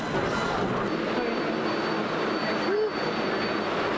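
Loud, steady din of a New York City subway station and 7-line train, a dense rushing rumble with a faint steady high whine joining about a second in.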